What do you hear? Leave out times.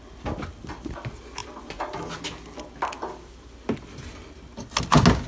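Handling noises: an electrical cord and plug being moved about.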